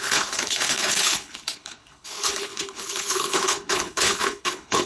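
Plastic shrink-wrap sleeve rustling and crinkling as it is slid down over a sublimation tumbler and pressed into place by hand, with a run of sharp light clicks and taps near the end.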